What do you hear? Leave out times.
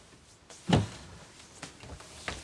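A room door opening and shutting, with several sharp knocks and thuds.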